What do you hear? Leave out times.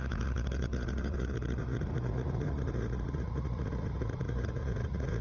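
Motorcycle engine running while riding at low town speed.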